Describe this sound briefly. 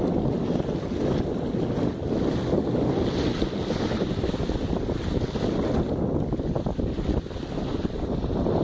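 Wind rushing over the microphone on top of water washing along the hull of a moving boat, a steady noisy rush with brief gusts.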